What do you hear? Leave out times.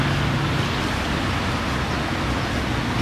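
Steady low outdoor rumble with a faint hum.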